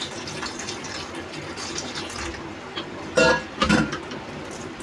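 Water poured from a steel vessel into a plastic bowl of bael pulp, a soft, steady splashing. A little past the middle, two short knocks about half a second apart.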